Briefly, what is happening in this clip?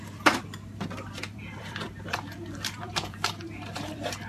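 Hand whisk beating Yorkshire pudding batter in a plastic jug as milk is added: quiet, irregular clicks and taps of the whisk against the jug.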